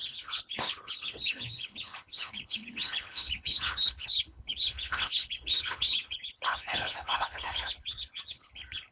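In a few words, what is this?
duckling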